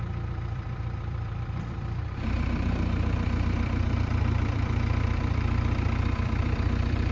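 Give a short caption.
JCB 3DX backhoe loader's diesel engine running steadily.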